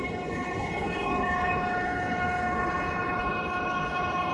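A train's horn sounding one long steady blast of several notes at once. It starts just after the beginning and holds for about five seconds over the rumble of the station.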